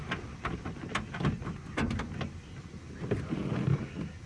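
Irregular light clicks and taps of hardware being handled against the plastic rear deck of a car as a replacement speaker is fastened down with its original bolt, with one sharper knock about two seconds in.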